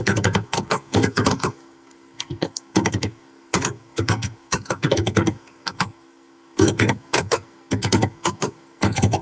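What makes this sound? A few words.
keyboard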